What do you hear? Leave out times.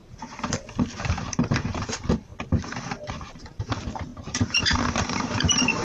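Hand-cranked pasta machine rolling a sheet of chebakia dough through its steel rollers: a run of clicking and rattling from the crank and gears.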